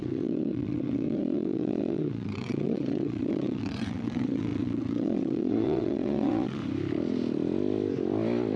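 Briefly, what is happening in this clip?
Pit bike engine being ridden hard on a dirt track, revving up and dropping back over and over as the rider opens and closes the throttle.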